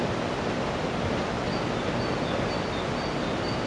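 Steady outdoor background noise, with faint short high chirps repeating about twice a second from midway on.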